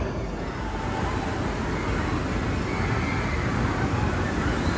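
Steady rush of water cascading and splashing as the giant tipping bucket on an indoor water-park play structure empties, growing slightly louder toward the end.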